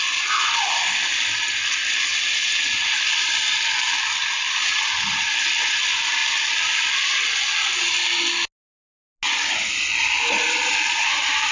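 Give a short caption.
Chicken pieces sizzling in a frying pan, a steady hiss.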